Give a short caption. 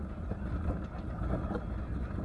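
1989 Ford Bronco XLT driving on a dirt track, heard from inside the cab: a steady engine drone with tyre and road noise.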